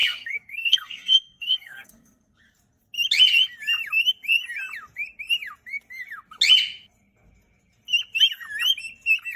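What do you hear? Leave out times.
Several cockatiels calling and chirping at once, a dense run of repeated high-pitched calls.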